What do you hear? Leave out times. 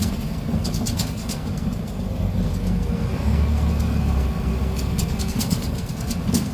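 Scania N94UB bus heard from inside the passenger saloon while it is under way: a low diesel engine drone that swells and eases. Frequent short rattles and clicks come from the body and fittings.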